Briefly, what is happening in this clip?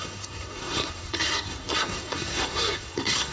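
Steel ladle stirring and scraping spices through onions and garlic in an iron karahi.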